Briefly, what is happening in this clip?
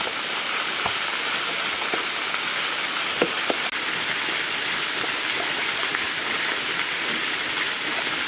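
Steady rush of a small waterfall, with a few short clicks here and there.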